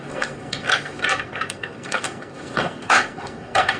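Plastic food-processor accessory parts being unwrapped from a plastic bag and set down on a table: irregular clicks, light knocks and crinkling, with the sharpest knock about three seconds in.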